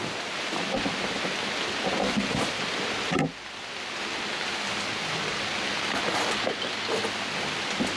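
Steady rain hiss with scattered drop-like ticks, and one sharp knock about three and a half seconds in.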